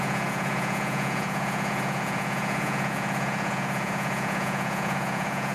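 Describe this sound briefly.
Yanmar TF 300 single-cylinder diesel engine running steadily under load, driving a YMM 20 rice mill and its grain elevator.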